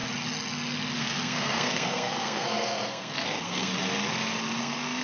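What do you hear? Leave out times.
Demolition derby car engines running loudly in the arena.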